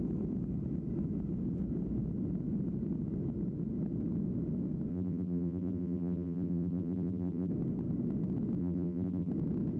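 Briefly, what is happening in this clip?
Boeing 737-700's jet engines at low taxi power, heard from inside the cabin as a steady low drone with airframe rumble while the plane taxis.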